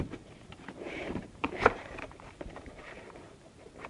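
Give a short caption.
Handling noises from a wand box being opened: a click.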